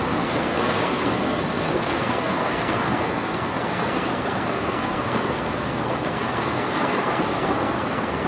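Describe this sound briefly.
Steady rush of choppy, fast-flowing river water lapping against the riverfront wall.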